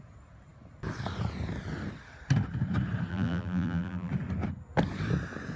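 Inline skate wheels rolling and rumbling on a wooden skate ramp, starting about half a second in. Sharp clacks of skates striking the ramp come near the middle and again near the end, each followed by more rolling with a faint rising and falling whine.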